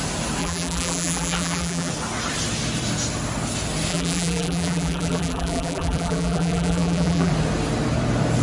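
Steady din of tile-factory machinery at the pressing line: a constant low hum from running motors and roller conveyors under a continuous noisy wash.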